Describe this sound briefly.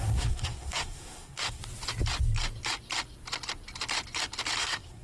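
Manual typewriter keys clacking in quick, uneven runs of strokes.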